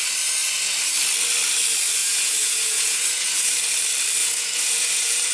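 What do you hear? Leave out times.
Angle grinder with a thin metal cutting disc grinding off a broken weld remnant on the steel jack, a steady harsh grinding with the motor's pitch dipping and recovering as the disc is pressed into the work.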